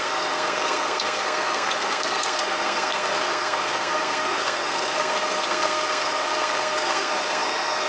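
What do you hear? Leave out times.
Gas burner of a metal-melting furnace blowing steadily.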